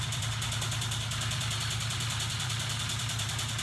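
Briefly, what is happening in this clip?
Homemade magnet-coupled crank mechanism running steadily, driven by a small electric motor on a 24-volt battery: an even low mechanical hum with a faint steady high whine over it.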